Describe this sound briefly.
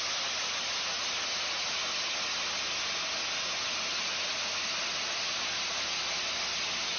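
Ultra-high-pressure water jets of a hydro scarification head blasting a concrete surface, a loud steady hiss over the hum of heavy truck engines.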